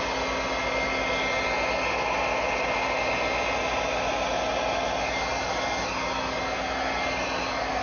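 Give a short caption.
Handheld hair dryer running steadily, blowing air across wet poured acrylic paint to push it across the canvas in a Dutch pour. Its airy hiss, with a steady motor hum underneath, swells and eases a little as the dryer is moved.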